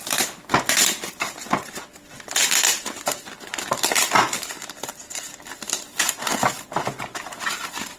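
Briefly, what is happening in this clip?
Thin plastic protective bag crinkling and rustling in irregular crackles as it is slid and pulled off a router.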